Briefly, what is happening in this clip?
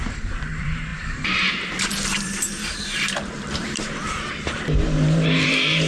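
Water sloshing lightly against a plastic kayak hull over a low, steady rumble, with scattered sharp clicks and knocks from the fishing gear and boat.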